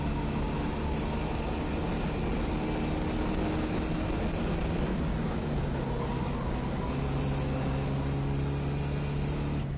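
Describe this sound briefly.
The 1987 Porsche 924S's 2.5-litre inline-four engine running hard at race pace.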